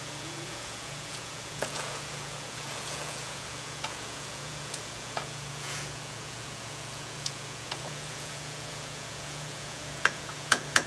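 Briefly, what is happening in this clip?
Japchae of glass noodles and vegetables sizzling as it is stir-fried in a frying pan, with a wooden spatula knocking and scraping against the pan now and then.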